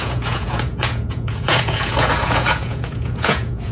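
Irregular crackling and scratching as packing tape is picked and peeled off a styrofoam shipping box, with a couple of sharper clicks.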